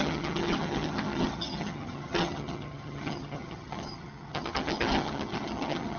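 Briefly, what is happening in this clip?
Autocar WX64 automated side-loader garbage truck running up close while its Amrep hydraulic arm grabs, lifts and dumps a cart, with metallic knocks and clanks and several short air-brake hisses.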